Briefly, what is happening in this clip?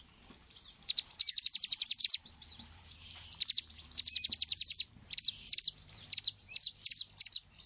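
Bar-winged prinia (ciblek) singing in full voice.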